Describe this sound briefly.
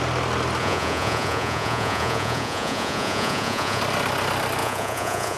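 Vintage tractor engines running as a procession of tractors drives past one after another.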